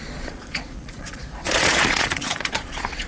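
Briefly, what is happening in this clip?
Puffed lobster chips being bitten and chewed close to the mouth: scattered sharp crunches.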